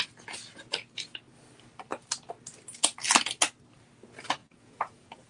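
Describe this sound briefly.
Crinkling and rustling of vellum paper being handled and pressed down onto a card.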